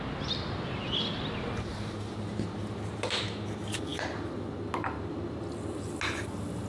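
A tube of effervescent vitamin tablets being handled: a few sharp clicks and taps as the plastic cap comes off, a tablet drops into a glass of water and the tube and cap are set on the counter, over a low steady room hum. A couple of faint bird chirps come before the clicks.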